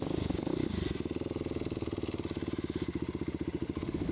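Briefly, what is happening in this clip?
Kawasaki KLX250 dirt bike's single-cylinder engine running steadily at low trail speed, heard on board the bike.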